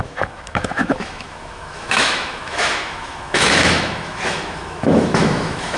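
A few light clicks and knocks, then four short scuffing noises about a second apart, the sort of handling and movement noise made while carrying a camera around a workbench.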